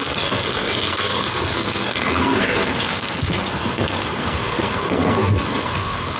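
Food frying in hot oil, a faint steady sizzle, with a few light clicks.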